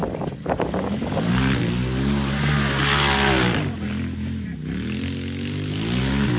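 Side-by-side UTV engine revving hard and falling back, about twice, as it spins and slides on grass and dirt. A spray of hiss joins it about two and a half seconds in.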